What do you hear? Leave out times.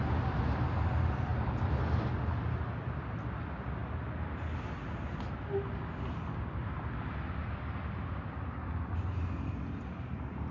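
Steady low engine rumble under the running noise of a moving vehicle.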